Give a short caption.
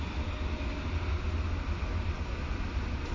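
Tram train running at speed on plain track, heard from inside the driver's cab: a steady heavy rumble of wheels on rail, with a faint whine now and then that drifts in pitch.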